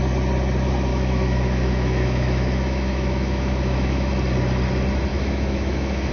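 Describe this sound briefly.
Diesel engines of a JCB backhoe loader and a farm tractor running steadily at idle.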